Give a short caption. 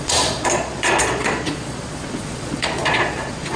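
Metal clicks and taps of valve springs and spring caps handled on a vintage Bugatti Type 22 cylinder head.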